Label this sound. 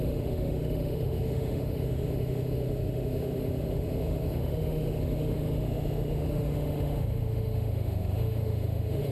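motorcycle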